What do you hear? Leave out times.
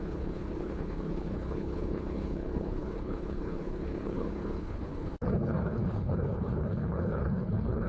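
Yamaha 689 cc parallel-twin motorcycle engine running steadily on the road, with wind rushing over the camera microphone.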